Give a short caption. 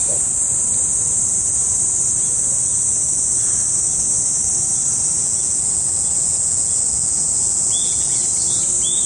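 Steady high-pitched insect drone, with short runs of bird chirps in two stretches.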